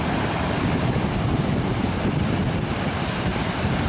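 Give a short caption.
Sea surf: small waves breaking and washing up a beach.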